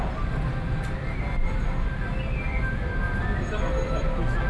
Zhongshan N. Rd., Taipei City - on the road
walking on the road, Environmental sounds, Traffic Sound, Motorcycle Sound, Pedestrians on the road, Binaural recordings, Zoom H4n+ Soundman OKM II
Taipei City, Taiwan, 8 February 2014